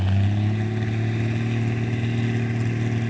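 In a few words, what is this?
tractor engine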